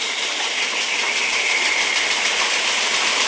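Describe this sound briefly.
Homemade wood-framed bandsaw with 20-inch wheelchair wheels, driven by an electric motor through a V-belt, just switched on and coming up to speed. Its running noise grows steadily louder, with a fast, even pulsing. The V-belt is warped and the large pulley is not centred, and the machine wobbles.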